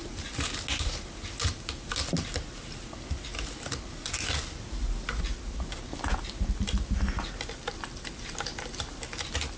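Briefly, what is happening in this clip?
Kittens batting a toy mouse on a string and pawing at a sisal cat-tree post.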